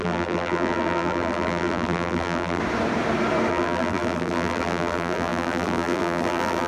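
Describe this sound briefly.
Montreal metro train, rubber-tyred, arriving into the station: a steady running noise with several humming tones that grows slowly louder as the cars draw alongside.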